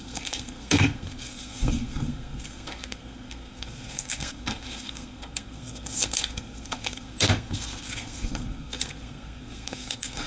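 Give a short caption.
Trading cards being slipped into plastic sleeves and top loaders by hand. Scattered light clicks and plastic rustling.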